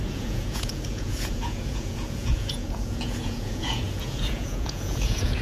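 A small Pomeranian moving about close by: scattered light clicks and rustles over a steady low hum.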